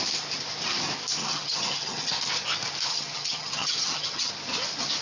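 A bulldog and a smaller dog play-fighting, with dog whimpers and many quick, sharp clicks and scuffles.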